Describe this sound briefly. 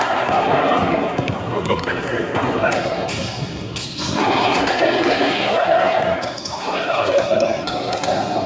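Live basketball game sounds in a large gym: indistinct voices of players, coaches and spectators echoing, with a ball bouncing on the hardwood.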